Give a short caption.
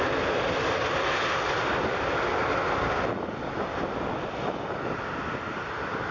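Airbus A330-300 with Rolls-Royce Trent 700 engines landing: a loud, steady jet engine rumble as it passes low on final approach.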